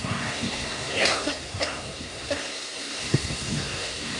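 A single cough about a second in, over a steady rushing hiss and faint voices.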